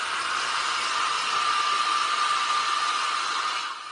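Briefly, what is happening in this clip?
Handheld hair dryer running, a steady rush of air with a thin whine, blown over wet poured acrylic paint.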